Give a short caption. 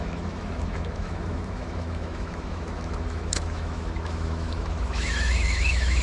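Steady rush of river water with a low rumble.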